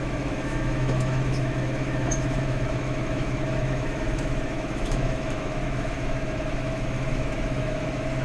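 Tractor engine running steadily, heard from inside the cab as an even drone.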